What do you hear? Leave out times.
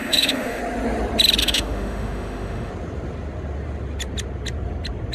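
Nuttall's woodpecker nestling calling from its nest cavity.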